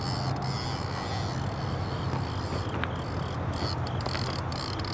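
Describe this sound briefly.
Crickets and other night insects chirping in high-pitched pulsing trains that start and stop, over a steady low hum.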